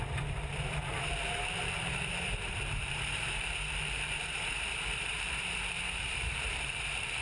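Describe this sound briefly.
Rally car at speed on a gravel stage, heard from a bonnet-mounted camera: the engine runs hard, its pitch stepping up and down, over a steady rushing noise of the car moving along the loose gravel.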